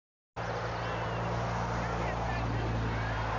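Brief dead silence at the start, then outdoor sports-field ambience: a steady rumble of wind on the camcorder microphone with faint, distant voices of players and spectators.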